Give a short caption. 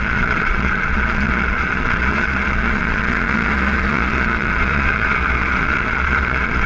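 Snowmobile running at a steady cruising speed, its engine note holding even.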